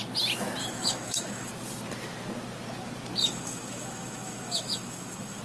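Birds chirping in short, scattered calls, with one sharp click about a second in from the folding knife being handled and flicked open.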